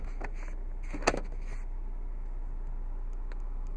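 A few plastic clicks and a sharper knock about a second in, from the overhead sunglasses compartment of a 2012 Volkswagen Golf being opened and pushed shut, over a steady low hum in the car's cabin.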